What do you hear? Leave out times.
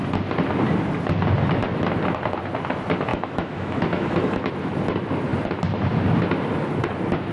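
Fireworks display: a continuous barrage of bangs and crackles, one after another without a pause.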